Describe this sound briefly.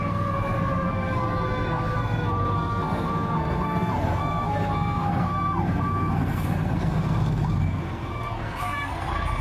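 Fire truck sirens. One siren winds down in a long, slowly falling tone.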